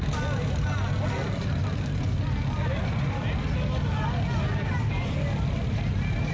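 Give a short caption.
Idling off-road vehicle engines with a crowd of voices chattering over them.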